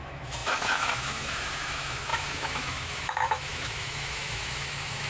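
Raw chicken pieces sizzling as they land in a dry, hot aluminium wok, with a steady hiss that starts about half a second in and a couple of brief knocks. The hiss is the chicken's own water cooking off on the dry metal.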